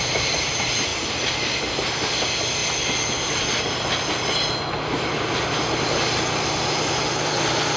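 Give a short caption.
Freight train hauled by JR Freight DF200 diesel-electric locomotives passing on a curve: a steady low diesel engine drone, and the wagons clattering over the rail joints.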